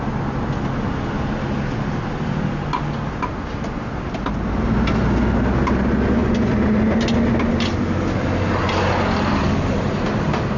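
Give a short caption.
Street traffic: motor vehicles passing one after another, their engines swelling and fading, one dropping in pitch late on as it goes by. Scattered sharp clicks and clinks sound throughout.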